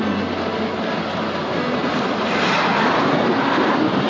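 City street traffic noise, a steady hum of passing vehicles that swells louder over the last couple of seconds.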